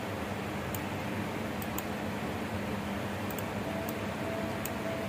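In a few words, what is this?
room tone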